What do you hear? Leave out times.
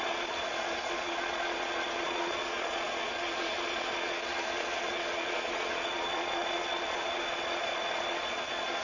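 Grizzly mini lathe running steadily with an even motor whine, spinning a brass ring while sandpaper is held against it, rubbing as it polishes the ring's surface.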